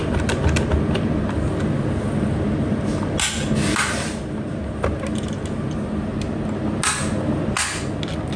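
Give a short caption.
Die-cast 1:24 Bentley Mulsanne model car being handled, its small doors clicking shut: sharp clicks.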